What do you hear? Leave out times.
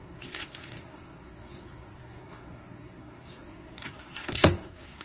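Aluminium foil crinkling and crackling in irregular bursts as hands handle and rub marinated steaks lying on it.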